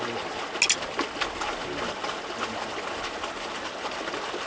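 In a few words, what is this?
ambience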